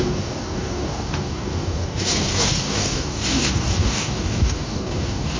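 Thin plastic bag rustling and crackling for about two seconds as a portion of fresh noodles is pulled out of it by hand, after a couple of light clicks.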